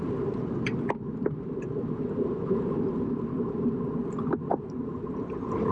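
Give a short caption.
Steady rumble of road and wind noise from a moving road bicycle in a race, with a constant hum and a few faint clicks.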